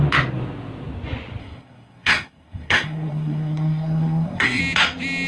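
A screwdriver prying at the bushing in an electric fan motor's metal end housing: a handful of sharp metallic clicks, with a short grating scrape a little before the end.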